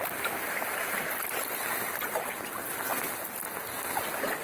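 Sea kayak being paddled on calm water: the paddle blades splash and drip, and water laps along the hull, with many small, sharp drips and plinks throughout.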